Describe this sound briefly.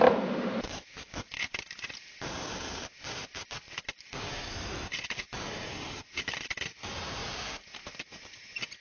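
MIG welder welding steel tubing: crackling arc in many short stop-start runs.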